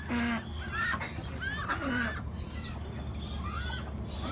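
White domestic ducks quacking, with a harsh call just after the start, among repeated short rising-and-falling bird chirps. A steady low rumble runs underneath.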